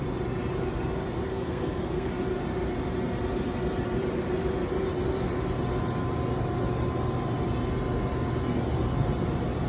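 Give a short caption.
Star SV-12 CNC Swiss-type screw machine running: a steady mechanical hum with several held tones.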